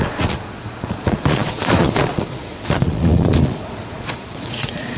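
A metal spoon stirring dalia (broken wheat) cooking in a metal pan: irregular scrapes and clinks against the pan, the loudest right at the start and about three seconds in.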